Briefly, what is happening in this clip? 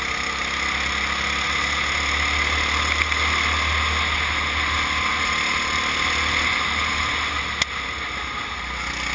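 Go-kart engine running at speed, heard from a camera mounted on the kart, its pitch dipping and climbing again through the corners over a heavy low rumble. A few sharp knocks come through now and then.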